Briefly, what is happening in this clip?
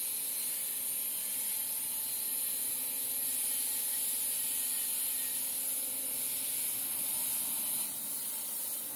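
Meltblown nonwoven fabric production line running: a steady hiss with a low machine hum underneath.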